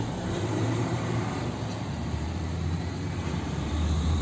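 UD Quester GKE 280 truck's diesel engine heard from inside the cab while driving, a steady low drone that swells louder near the end.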